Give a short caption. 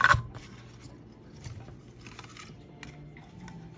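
Small clicks and taps of soldering tools and copper desoldering braid being handled over a circuit board.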